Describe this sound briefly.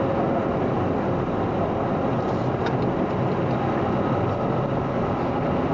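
A car's engine and road noise heard from inside the cabin while driving slowly: a steady hum with a thin whine running through it and a few faint clicks.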